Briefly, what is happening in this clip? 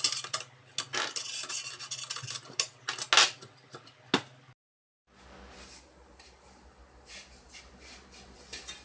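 Metal clinking and scraping as a wrench works a nut down a bolt through a metal plate.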